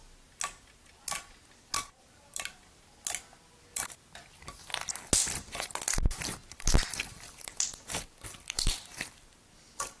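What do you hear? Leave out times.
Slime being poked and squeezed by fingers.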